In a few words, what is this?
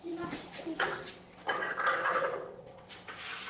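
toy saw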